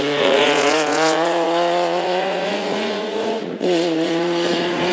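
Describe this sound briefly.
Citroën Saxo rally car at full throttle. First a noisy pass with tyre and gravel noise.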